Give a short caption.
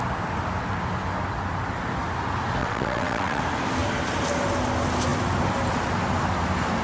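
Steady low rumble of road traffic and a vehicle.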